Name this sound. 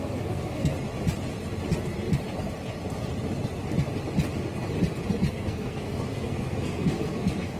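train wheels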